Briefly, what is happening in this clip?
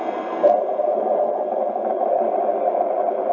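Shortwave regenerative receiver playing an unidentified signal, not Morse code: a steady, hissy buzz held in a narrow mid band.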